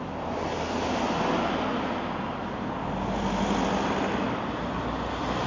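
Road traffic passing: the tyre and engine noise of cars swells twice, with a low engine hum under the second pass.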